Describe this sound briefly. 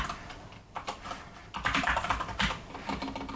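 Typing on a computer keyboard: several quick runs of keystrokes with short pauses between, as an email address is entered into a login field.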